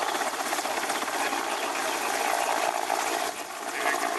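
Mil Mi-17 helicopter in flight: the rapid beat of its five-blade main rotor and the noise of its twin turboshaft engines, steady apart from a brief dip about three and a half seconds in.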